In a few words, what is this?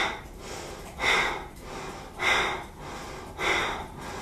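breathing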